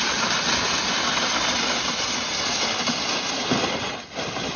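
Plastic ice-fishing sled dragged over lake ice, giving a steady scraping rumble. It breaks off briefly about four seconds in.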